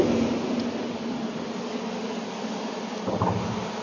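A loud low rumble over a steady hum. It starts suddenly and swells again near the end.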